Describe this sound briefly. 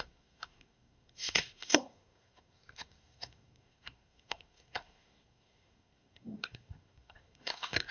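Close-miked handling sounds over a dish of slime: scattered plastic clicks and taps.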